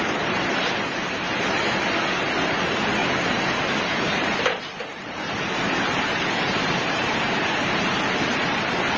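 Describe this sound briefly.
Heavy hailstorm.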